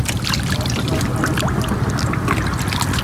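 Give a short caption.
Scattered small splashes and drips of water as hands and a net work the shallow edge of a tarp-lined fish pond, with a steady low hum underneath.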